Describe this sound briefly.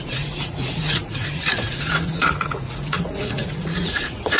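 Machete blade striking bamboo poles.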